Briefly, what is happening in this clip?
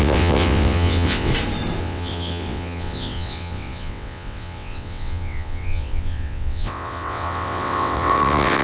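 Freightliner Class 66 diesel locomotive approaching and passing close by.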